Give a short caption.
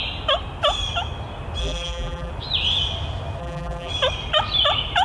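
Wild turkey gobbling.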